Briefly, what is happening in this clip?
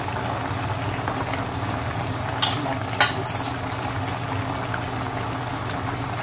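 Stainless pot of balbacua beef stew boiling on a stove, a steady bubbling over a low steady hum.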